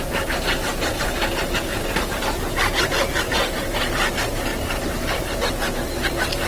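Nozzle of a liquid glue squeeze bottle scraping and ticking along card stock as a line of glue is laid down, with light rustling of the paper; irregular faint scratches, several a second, over a faint steady hum.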